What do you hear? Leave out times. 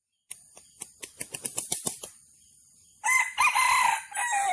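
Male red junglefowl beating its wings in a run of about a dozen claps that speed up.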